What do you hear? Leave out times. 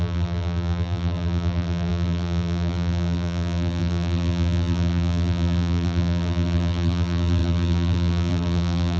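Diesel locomotive engines of an approaching train: a steady low drone with a faint steady higher tone above it, slowly growing louder as the train nears.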